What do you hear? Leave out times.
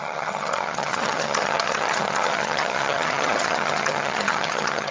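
Large hall audience laughing and applauding.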